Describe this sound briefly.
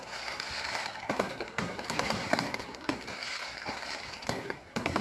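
Aerial fireworks shells bursting in quick succession, sharp bangs over a steady crackle of glittering stars.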